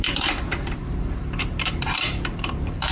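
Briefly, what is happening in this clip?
Wrench clicking and clinking on a motorcycle's frame and rear suspension bolts as they are checked for tightness: short, sharp metallic clicks in small irregular clusters, over a low steady hum.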